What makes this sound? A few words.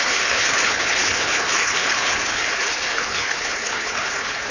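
crowd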